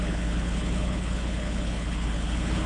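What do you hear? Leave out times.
Supercharged 5.0L Coyote V8 of a Shelby Super Snake Sport F-150 cold-started through its Borla dual side-exit exhaust.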